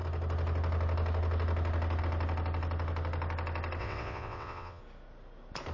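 A milling machine's boring head turning a single-point tool bit through a cast iron part's bore that was brazed with silicon bronze. It cuts with a low hum and a fast, even pulsing, because the tool is striking hard spots where iron blended into the bronze weld. The cut stops about four and a half seconds in, followed by a sharp click and a knock.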